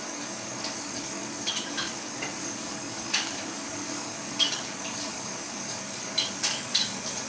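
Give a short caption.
Dishes and cutlery clinking and knocking now and then, as peas are served from a pan onto a plate, with two louder clatters late on.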